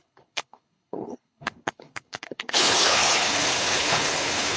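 Battery-powered pump sprayer switched on a little over halfway through: a steady electric pump hum under a loud hiss of water spraying from a brass nozzle onto plastic sheeting. Before it, a few scattered sharp clicks.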